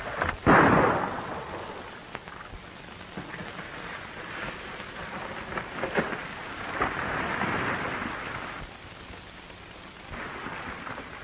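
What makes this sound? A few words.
gunshot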